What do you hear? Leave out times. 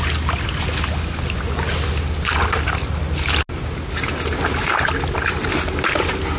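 Dry grass and stalks rustling as they are pulled and trampled.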